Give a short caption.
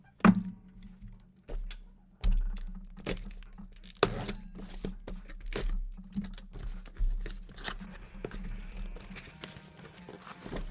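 A cardboard shipping case being torn open and the trading-card hobby boxes inside pulled out and stacked: tearing and scraping of cardboard with a string of sharp knocks and thuds as boxes are set down.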